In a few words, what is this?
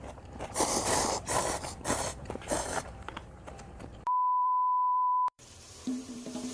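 noodle slurping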